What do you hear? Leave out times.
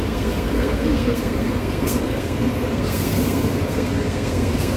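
Cabin noise on the upper deck of a London double-decker bus moving slowly in traffic.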